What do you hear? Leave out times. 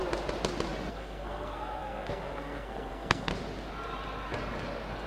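Amateur boxing bout: scattered sharp smacks and thuds from the boxers, about six in all.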